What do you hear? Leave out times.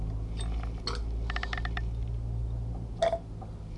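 Syringe sucking oil and air up a plastic tube out of a motorcycle front fork tube, gurgling as the tube end reaches the oil surface while the oil level is set to a 110 mm air gap, with a few sharp clicks and short bursts of rapid ticking.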